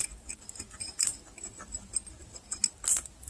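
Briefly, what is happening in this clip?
Guinea pigs eating hard feed pellets and grain from a ceramic dish: faint, irregular crisp crunching clicks.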